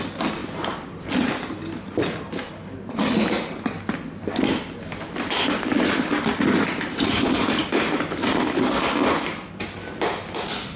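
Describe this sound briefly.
Cowboy boots stomping and trampling broken plastic model toy trains: dense, irregular crunching, cracking and clattering of the fragments under the soles.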